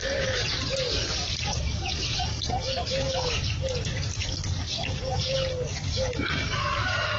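Puppies lapping milk from a bowl: quick wet clicks of tongues in liquid. A short, low, arching call repeats about once or twice a second over the lapping.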